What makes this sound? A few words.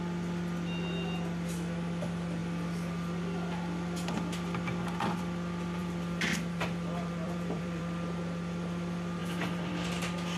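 hot air gun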